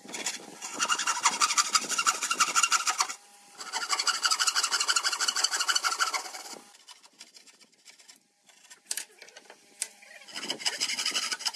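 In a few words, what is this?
hand saw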